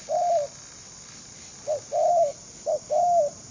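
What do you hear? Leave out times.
Spotted doves cooing.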